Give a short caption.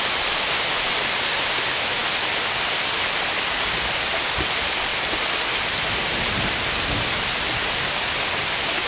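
Steady thunderstorm rain falling on lawns, trees and a wet street, an even hiss that neither builds nor fades.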